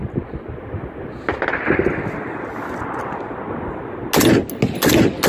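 Gunfire from several weapons opening up about four seconds in: loud, sharp shots several a second, ragged and overlapping. This is an ambush's opening volley on men below. Before it there is only low background noise.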